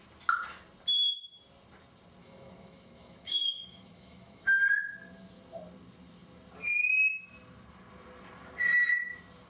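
Timneh African grey parrot giving a series of short whistles: about seven separate single notes at differing pitches, high and low, some sliding, one every second or so.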